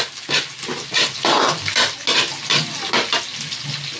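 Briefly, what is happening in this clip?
Metal spatula scraping and knocking against a wok in quick, irregular strokes as sliced onions are stirred into sautéing garlic and ginger, over a steady frying sizzle.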